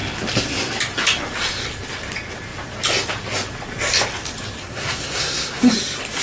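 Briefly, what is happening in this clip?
Eating sounds: wet chewing and lip-smacking, with scattered soft clicks and squelches of fingers mixing rice and curry, at irregular moments.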